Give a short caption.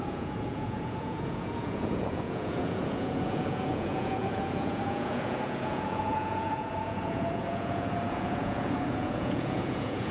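CP series 2240 electric multiple unit running along the platform.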